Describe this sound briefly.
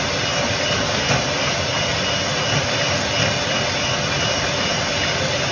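Electric hand mixer starting up and running steadily, its beaters whisking a thin batter in a glass bowl.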